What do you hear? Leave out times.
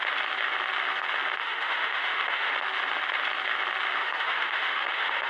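Steady, thin hiss peppered with irregular crackles and pops: the surface noise of an aged recording, like a worn record or old film soundtrack.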